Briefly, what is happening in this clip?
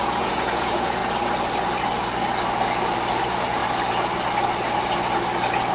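Water circulating steadily in a turtle and catfish tank, a continuous splashing trickle like a pump or filter return, with a faint steady hum beneath.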